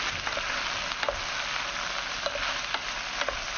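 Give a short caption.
Gnocchi, sliced chorizo and peppers sizzling in hot oil in a stainless steel frying pan while a wooden spoon stirs them, with small taps and scrapes of the spoon against the pan.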